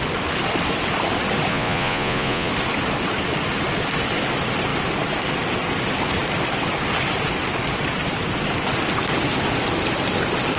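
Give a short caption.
Bread dough sizzling as it fries in hot oil in a cast-iron pan over a wood fire.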